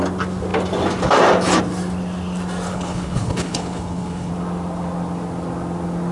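Car battery cable and terminal being handled: a few light metallic clicks, then a short scrape about a second in, as the cable is fitted to the battery post without a proper terminal clamp. A faint steady low hum continues underneath.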